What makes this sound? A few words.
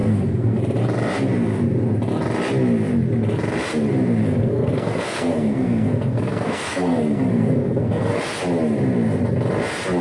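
motorcycle engine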